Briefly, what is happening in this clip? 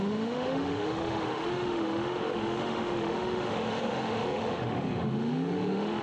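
Lifted pickup truck's engine revving hard while bogging through a mud pit.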